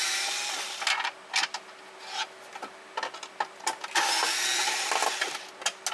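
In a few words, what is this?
power screwdriver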